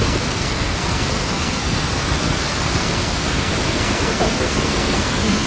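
Waterfall rushing: a steady, even wash of falling water with no breaks.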